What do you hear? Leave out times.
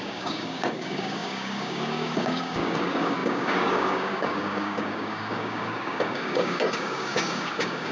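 Food-stall prep sounds: sharp knocks and clinks of utensils and dough work on a metal prep table, about eight over the stretch, over a steady background din.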